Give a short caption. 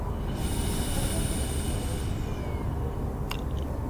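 Library ambience track.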